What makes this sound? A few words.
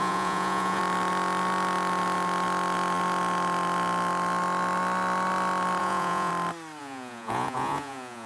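chainsaw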